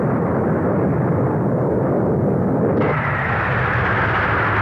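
Jet fighter engine noise in flight: a loud, steady rushing sound that turns brighter and hissier about three seconds in.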